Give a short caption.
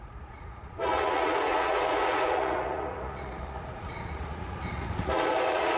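CSX freight locomotive's air horn sounding for a road crossing: the tail of one blast.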